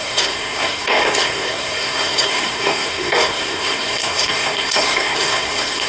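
A fork clicking and scraping against a ceramic plate as canned tuna and raw eggs are mashed together: faint, irregular light clicks with a few sharper ones.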